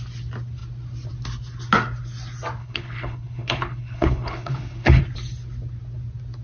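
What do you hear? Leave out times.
Objects being handled: scattered taps and knocks with soft rubbing and scratching.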